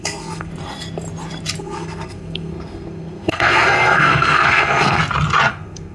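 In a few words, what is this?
spoon stirring pot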